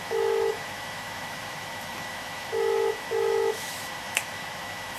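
British telephone ringing tone heard down the line while a call connects: the double ring twice, each a pair of short steady low tones, about three seconds apart, over a faint steady line whine. A single click about four seconds in.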